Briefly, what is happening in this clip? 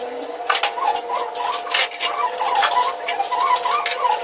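Hand tiling tools at work: a trowel scraping and knocking in tile adhesive in a bucket, and clatter and taps as ceramic skirting tiles are set against the wall, in irregular scrapes and knocks with a few louder scraping bursts. Faint squeaky chirps run underneath.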